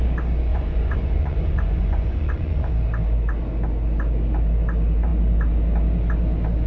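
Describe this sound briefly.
The biogas Scania P280 truck's engine runs steadily at motorway speed with road rumble, heard inside the cab.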